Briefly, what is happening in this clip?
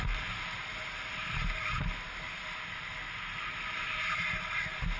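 Wind rushing over the paraglider pilot's action-camera microphone during the launch run and flight.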